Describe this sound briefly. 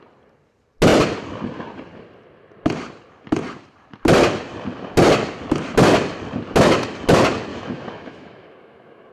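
Happy Family Fireworks JL2139TS consumer firework cake firing a string of aerial shots: about two dozen sharp bangs at uneven intervals, each trailing off in an echo.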